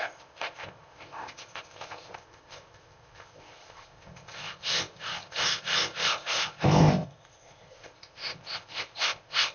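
Cordless drill driving screws into a wooden ceiling board to fix mirror clips, a run of short rasping strokes with the loudest grind about six and a half seconds in, and a second, weaker run near the end.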